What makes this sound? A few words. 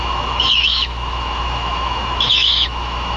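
owl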